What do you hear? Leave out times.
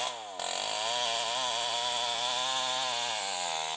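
An unmuffled two-stroke New West 588 chainsaw running.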